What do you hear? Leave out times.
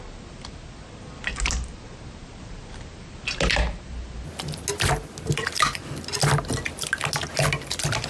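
Glossy green slime being pressed and kneaded by hand: wet squelches and small air-pocket pops.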